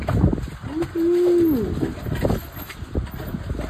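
Wind buffeting the microphone over choppy water, with one drawn-out vocal sound about a second in that rises, holds and then falls in pitch.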